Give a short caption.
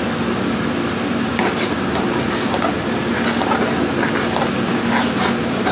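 Spoon stirring cake batter in an aluminium saucepan, with faint irregular clicks and scrapes as it knocks and drags against the pan's side.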